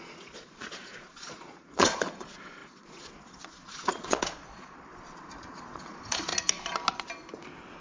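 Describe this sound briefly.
Metal engine parts and tools being handled during an engine strip-down, clinking and knocking.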